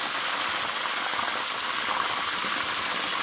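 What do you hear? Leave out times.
Chicken wings frying in hot oil: a steady sizzle with fine crackle that does not change throughout.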